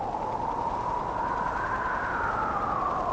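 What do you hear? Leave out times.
A wavering, siren-like howl: two tones that slowly rise and fall together over a steady rushing noise.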